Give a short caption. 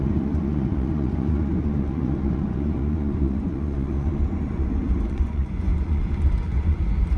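Cabin noise of a Boeing 737-700 rolling on the runway after landing: a loud, steady low rumble of wheels and CFM56 engines.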